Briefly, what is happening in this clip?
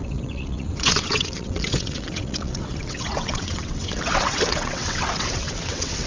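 Water sloshing and splashing as a person wades in a shallow pond and handles a fish trap and a plastic bag.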